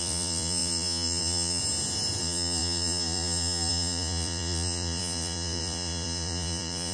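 Low, steady electrical hum and buzz from a powered-on hi-fi stereo set with a lit vacuum fluorescent display, with several faint high-pitched steady tones over it.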